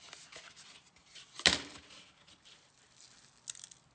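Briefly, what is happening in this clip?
Thin plastic cups handled and fitted together, crinkling and clicking.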